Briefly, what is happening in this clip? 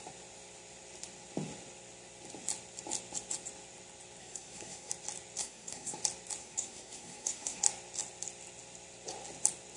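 Guinea pig chewing leafy greens.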